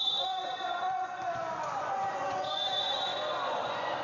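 Boys' voices calling out and a volleyball bouncing on the hardwood floor of a large, echoing gym, with a high steady tone sounding briefly near the start and again near the end.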